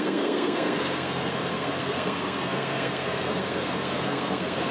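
Steady low hum and rushing noise of a sailboat under way, heard inside its cabin.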